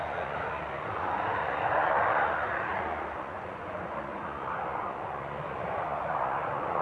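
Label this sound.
jet engine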